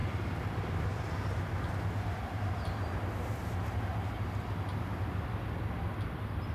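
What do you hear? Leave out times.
Freight train passing close by: a loud, steady rumble of wheels on rails.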